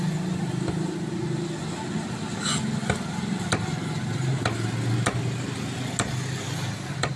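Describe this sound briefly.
A large curved knife chopping a silver carp fillet into pieces on a round wooden chopping block.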